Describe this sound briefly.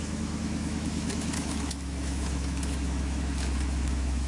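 Chevrolet Vortec 350 small-block V8 of a 1978 Chevy pickup running at low speed, heard from inside the cab as a steady low drone.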